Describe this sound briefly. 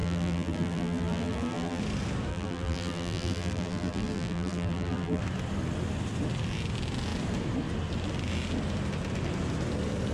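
A pack of dirt bike engines running together at once, a continuous dense engine noise with individual bikes revving up now and then.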